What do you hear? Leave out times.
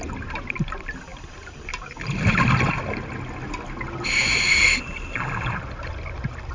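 Scuba diver breathing through an open-circuit regulator underwater.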